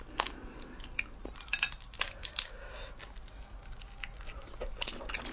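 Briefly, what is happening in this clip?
Close-miked crunching and chewing of spicy cooked shellfish, with shells cracking under fingers and teeth in many irregular sharp clicks.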